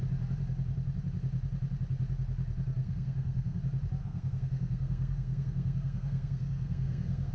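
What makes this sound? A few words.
UTV engine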